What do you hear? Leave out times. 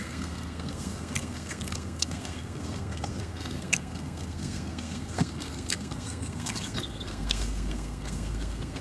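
Close-up eating sounds: chewing and crunching of raw vegetables, with many small clicks throughout over a steady low rumble that grows a little louder late on.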